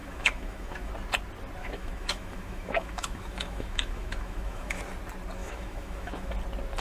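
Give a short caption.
A person chewing and biting into small pan-fried buns close to the microphone, with irregular mouth clicks and smacks.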